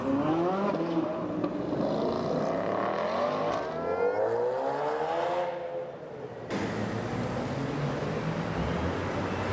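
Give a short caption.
Camouflage-wrapped Ferrari 458 Italia's V8 revving up through the gears as it accelerates away, its pitch climbing again and again. After a sudden cut, a tuned Audi RS6 C7's twin-turbo V8 with Milltek exhaust runs steadily.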